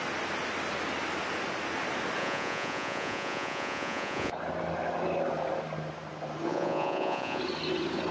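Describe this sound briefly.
Steady rushing of a flooded river, with wind noise on the microphone.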